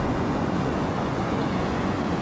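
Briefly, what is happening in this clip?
Motorboat engine running with a steady low rumble that does not rise or fall.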